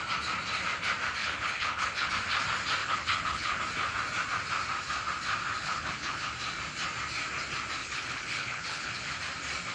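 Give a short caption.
Sound decoder of an Arnold N-scale model of the steam locomotive 41 001 playing its steam-engine sound through the model's small loudspeaker.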